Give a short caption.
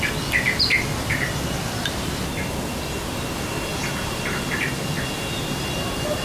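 Yellow-vented bulbul calling.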